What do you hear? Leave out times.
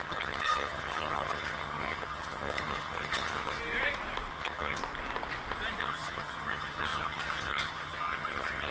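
Indistinct voices of softball players talking across the field, with a few short sharp knocks.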